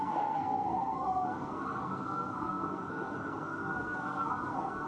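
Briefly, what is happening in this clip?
Fire truck sirens from Engine 7 and Ladder 7 responding: two sirens overlap, wailing in slow rising and falling sweeps with stretches of fast yelp, over low traffic rumble.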